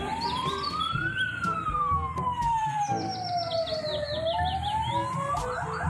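Slow wailing ambulance-style siren, its pitch sliding down, up, down and up again over the whole stretch. Quick chirping sounds come in near the end.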